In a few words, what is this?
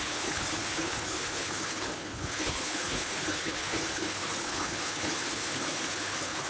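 Hollander beater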